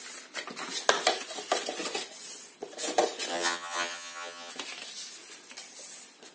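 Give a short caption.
Scored card stock being folded and creased by hand along its score lines: irregular rustles, rubs and small clicks and knocks of the card flexing and being pressed against a cutting mat.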